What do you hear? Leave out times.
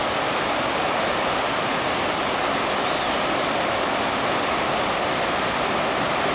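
River rapids rushing steadily over a rocky bed, an even roar of water.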